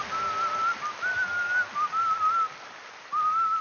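A man whistling a tune in a string of short wavering phrases, with brief breaks between them, over a steady hiss.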